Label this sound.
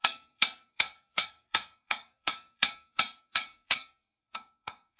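hammer on anvil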